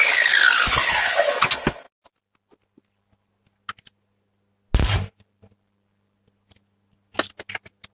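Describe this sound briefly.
Angle grinder spinning down after being switched off.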